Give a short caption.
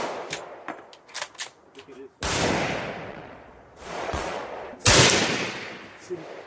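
Rifle fire from a Danish Krag-Jørgensen M1889 in 8x58R, fired repeatedly from a full magazine.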